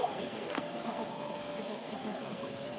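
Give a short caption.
Steady, high insect buzzing, with faint distant human voices underneath.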